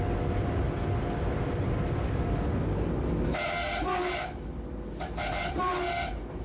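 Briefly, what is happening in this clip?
Eurosprinter electric locomotive running at speed, heard from inside the cab, with a steady faint whine over the running noise. Its horn sounds in short blasts.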